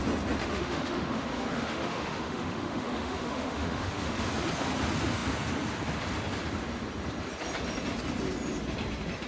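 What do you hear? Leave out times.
Freight cars of a CN train rolling past steadily, with a continuous clickety-clack of steel wheels over the rail joints and a junction switch. The cars passing are covered hoppers and tank cars.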